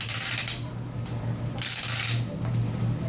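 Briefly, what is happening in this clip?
Twist-up base of a new Revlon Photo Ready eye primer pen being turned to push the liquid primer up to the tip, giving four short bursts of rapid ratcheting clicks.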